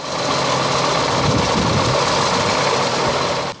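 Wheel loader's diesel engine running steadily; the sound cuts off just before the end.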